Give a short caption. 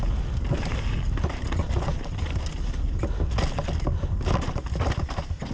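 Wind rumbling on the camera microphone during a fast mountain-bike descent, with tyres crunching over rock and gravel and the bike rattling and knocking over bumps.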